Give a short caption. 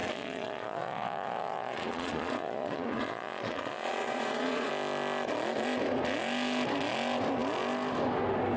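Off-road hill-climb buggy's engine revving hard under full throttle, its pitch swinging up and down again and again as the tyres spin for grip on a loose dirt slope.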